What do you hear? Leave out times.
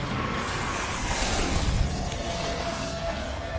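Jet car running at full power down the drag strip.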